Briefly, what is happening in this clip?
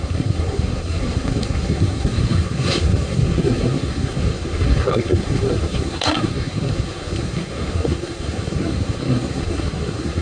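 A moving vehicle's running noise mixed with wind buffeting the microphone: a steady low rumble.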